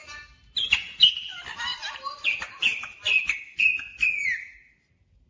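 Indian ringneck parakeet calling: a run of short, high notes with sharp clicks in between, the last note gliding down about four and a half seconds in.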